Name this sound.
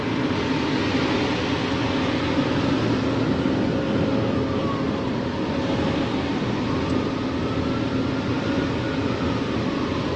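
siren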